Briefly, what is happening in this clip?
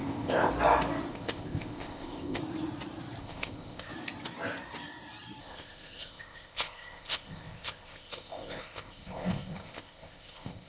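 Close-up chewing and lip-smacking of a man eating raw leafy greens and rice: many small wet clicks and crunches. A few short animal calls sound in the background.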